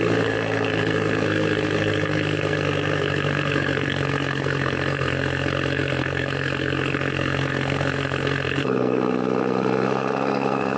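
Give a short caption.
BMW 135i's N55 turbocharged 3.0-litre inline-six idling through a BMW Performance exhaust with the optional Y-pipe. The idle note steps up and down several times.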